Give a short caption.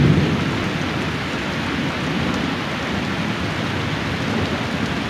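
Thunder rumbling over steady rain.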